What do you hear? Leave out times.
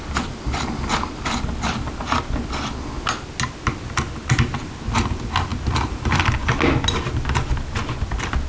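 Screwdriver tightening the laptop heatsink's screws down onto the processor and graphics chip, corner to corner.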